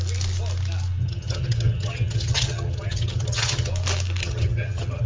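Foil trading-card pack wrapper being torn open and crinkled by hand, in short rustling bursts, the strongest about two and three and a half seconds in, over a steady low hum.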